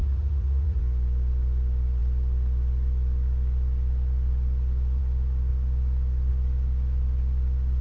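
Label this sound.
electrical hum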